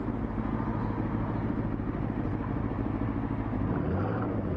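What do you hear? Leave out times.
Motorcycle engine running at low speed, its pitch rising and falling with the throttle, over road and wind noise.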